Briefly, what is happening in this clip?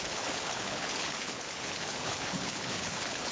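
Heavy rain falling steadily: a dense, even hiss of drops.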